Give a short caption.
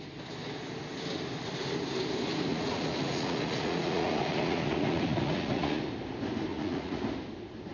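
JR Freight EF510 electric locomotive running light past on the rails.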